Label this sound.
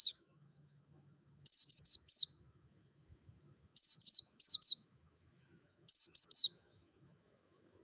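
white-eye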